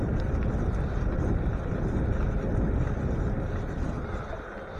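Wind buffeting the microphone while riding a bicycle along a paved road, a steady low rumble with road and tyre noise. It eases a little near the end.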